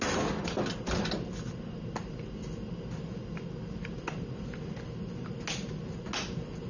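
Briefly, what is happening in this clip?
Clay being spiral-wedged by hand on a wedging board: irregular knocks and dull thuds as the lump is rocked forward and pressed down, coming in runs with quiet gaps. This is clay being readied for throwing on the wheel. A faint steady hum runs underneath.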